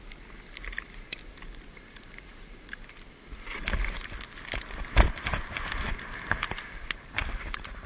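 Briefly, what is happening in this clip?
Skis swishing through deep powder snow, with scattered soft thumps as they turn and land.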